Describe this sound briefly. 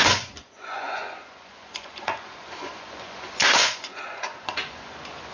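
Pneumatic nail gun driving finishing nails into a wooden nesting box.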